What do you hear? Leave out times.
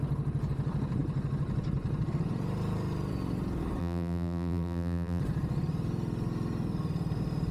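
Ducati DesertX's 937 cc L-twin engine running on a gravel track, a steady low drone.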